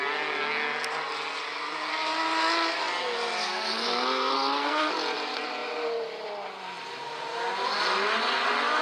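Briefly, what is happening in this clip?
Rallycross race car engines revving hard, the pitch climbing through each gear and dropping back when the drivers lift, over and over as the cars lap the track.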